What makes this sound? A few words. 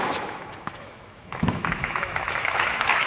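tennis ball hit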